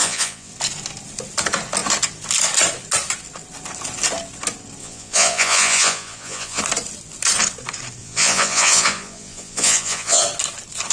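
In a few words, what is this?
fork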